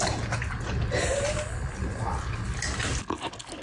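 Samoyed eating snacks off a plate: faint chewing with a few small clicks.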